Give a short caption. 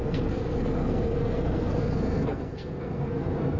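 Mercedes-Benz Citaro G articulated bus with a natural-gas engine and ZF 6HP automatic gearbox, heard from inside the cabin while driving, its engine giving a steady drone.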